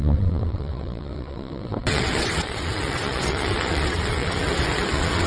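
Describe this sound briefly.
Typhoon wind and rain heard over several short clips: a steady rush of floodwater cascading down outdoor steps.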